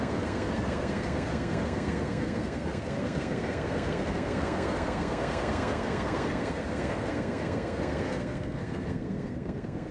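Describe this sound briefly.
Freight cars rolling past with a steady rumble and clatter of wheels on rail.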